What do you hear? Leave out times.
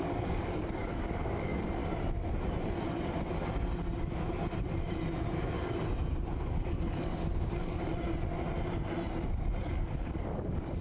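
Container freight train approaching and running through the station.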